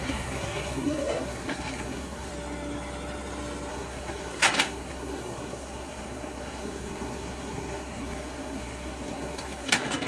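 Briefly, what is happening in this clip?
Caterpillar E120B hydraulic excavator's diesel engine running steadily as it digs into the soil.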